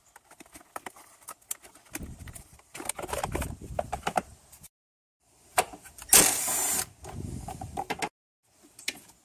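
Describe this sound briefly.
Hand tools and plastic intake parts being worked in a car's engine bay: sharp clicks, knocks and rustling as pliers squeeze a clip and a screwdriver pries at the air intake duct.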